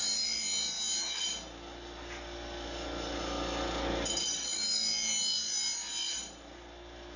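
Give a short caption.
Bench grinder running while a steel commercial mower blade is held against the grinding wheel to sharpen its cutting edge. There is a steady motor hum under a harsh grinding noise.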